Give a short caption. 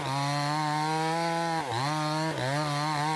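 Large two-stroke chainsaw sawing into the trunk of a rain tree (trembesi) at full throttle, the engine pitch dipping and recovering as the chain bites.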